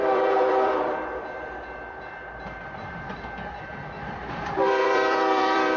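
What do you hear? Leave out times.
A diesel freight locomotive's air horn sounds four blasts for a grade crossing.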